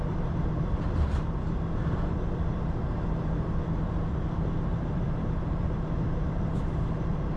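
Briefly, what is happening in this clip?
Road-train prime mover's diesel engine idling steadily.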